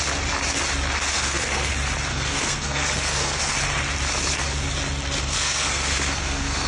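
A foam-loaded kitchen sponge being squeezed and worked, the thick soap lather squishing and crackling in repeated swells about once a second.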